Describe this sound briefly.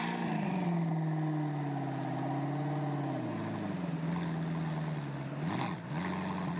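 A vehicle engine running at a steady speed, its pitch rising and falling briefly a few times.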